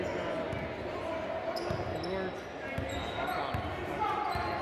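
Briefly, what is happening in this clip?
Basketball game in a gym: the ball dribbled on the hardwood floor, with players' and onlookers' voices calling out and echoing in the large hall.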